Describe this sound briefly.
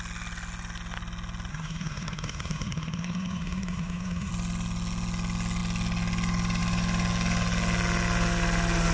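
Single-seat homebuilt helicopter.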